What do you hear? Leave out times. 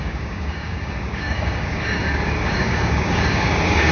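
Exo commuter train of an ALP45DP locomotive and Bombardier multilevel coaches running through the station without stopping.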